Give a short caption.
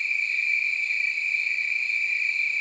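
A chorus of crickets chirping steadily at one high pitch, without a break.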